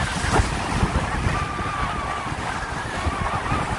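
Wind buffeting the microphone and water rushing along the hull of a Hunter 356 sailboat under sail, with a faint wavering whistle above it. A short knock comes about half a second in.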